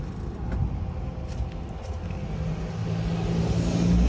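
A road vehicle's engine running on a nearby street, with a low steady hum that grows louder toward the end as it comes closer, over a low rumble of wind on the phone's microphone.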